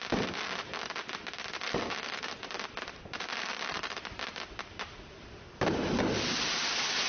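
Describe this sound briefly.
AAH Fireworks 'Oohs & Aahs' 500-gram aerial repeater cake firing its final shots.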